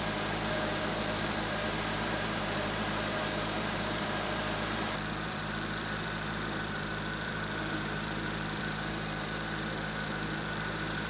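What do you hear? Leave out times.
Tractor engine running steadily under a front-loader grapple.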